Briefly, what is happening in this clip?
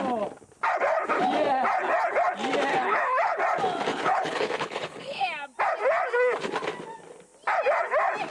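A shepherd-type protection dog barking and whining in rapid, excited runs from a car window, with a few short breaks.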